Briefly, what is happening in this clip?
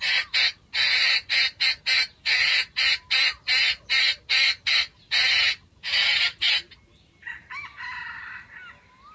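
Wild junglefowl calling.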